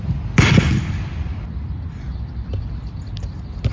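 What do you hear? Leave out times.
A football being kicked and touched on artificial turf.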